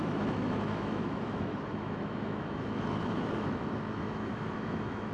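Motorcycle engine running at a steady cruising pace while riding, with a steady rush of wind noise over the microphone.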